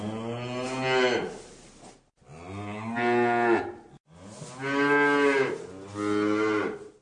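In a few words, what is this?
cow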